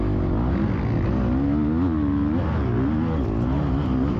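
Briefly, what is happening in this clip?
Motocross dirt bike engine revving up and down again and again as the rider works the throttle and gears, heard close up from on board the bike.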